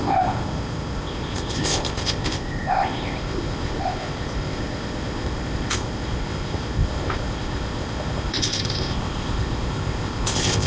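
Go stones clacking against each other and the wooden board as a hand picks up and sets down stones. The clacks come singly and in small quick clusters, the loudest a rapid run about eight seconds in.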